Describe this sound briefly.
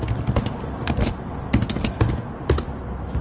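Typing on a computer keyboard.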